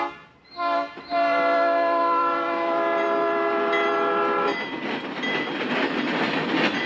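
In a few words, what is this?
train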